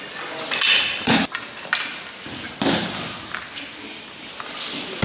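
Aikido practitioners being thrown down onto tatami mats during kneeling techniques: two heavy thuds of bodies and hands hitting the mat, about a second in and near the end, with softer rustling and brushing between them.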